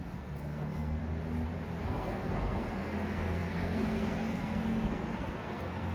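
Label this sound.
vehicle engine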